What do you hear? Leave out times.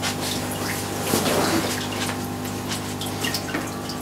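Aquarium water trickling and dripping in small irregular ticks over a steady low hum, as from a tank's filter or pump running.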